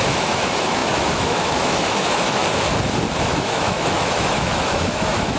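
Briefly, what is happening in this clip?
Heavy sea surf breaking and churning around rocks: a steady, loud rush of white water with no break.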